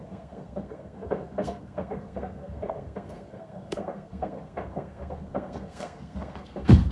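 Bosch Serie 4 washing machine running its 30-minute quick wash, heard quietly from a few feet away: a faint low hum with scattered light clicks from the drum turning the laundry. About six and a half seconds in, a louder bump from handling near the kitchen door.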